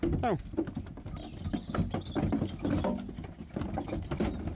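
Sheep hooves clattering on a livestock trailer's floor and slatted ramp as a group of ewes comes off the trailer: a string of irregular knocks.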